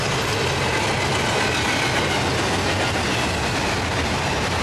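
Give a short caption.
Double-stack container freight train of well cars rolling past, a steady rumble of steel wheels on the rails.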